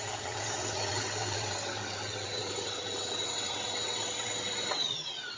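Scarlett SC-1081 vacuum cleaner's 1500 W motor running steadily, working again after the repair of its failure to switch on. About five seconds in it is switched off, and its whine falls away as the motor spins down.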